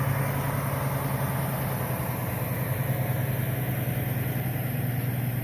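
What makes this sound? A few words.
truck engine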